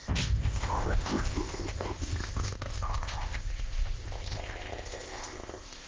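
A captured jaguar growling, loud and deep. It breaks out suddenly about half a second in and fades away over the next several seconds.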